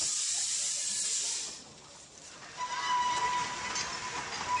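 Steam locomotive on a 2 ft gauge light railway: a loud hiss of escaping steam for about the first two seconds, then, from about three seconds in, a long steady high whistle at one pitch.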